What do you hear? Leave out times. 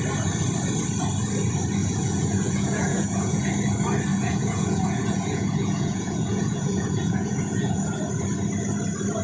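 Steady drone of machinery running inside the cargo hold of a Boeing C-17A Globemaster.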